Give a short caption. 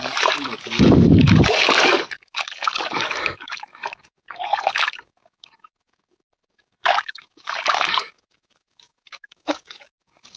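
A bare hand digging and scooping in wet mud and shallow muddy water.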